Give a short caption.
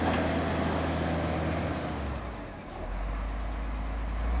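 Diesel engine of an old Caterpillar wheel loader running under load while it drives carrying a car, the engine note dropping and picking up again several times.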